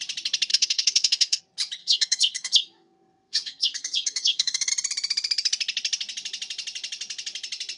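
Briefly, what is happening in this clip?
Long-tailed shrike (cendet) singing.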